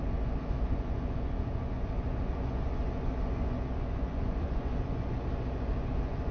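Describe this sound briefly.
A dhoni's engine running steadily under way, heard from on board: a constant low drone with an unchanging pitch.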